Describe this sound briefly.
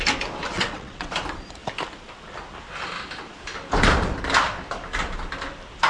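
Scattered knocks, clicks and thumps.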